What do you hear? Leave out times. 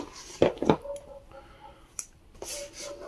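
Smartphone box and packaging handled by hand: a few sharp clicks and knocks, with rustling in between.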